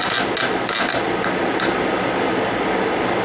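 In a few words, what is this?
tweezers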